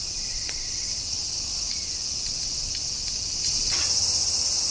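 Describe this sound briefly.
Steady, loud, high-pitched chorus of insects shrilling.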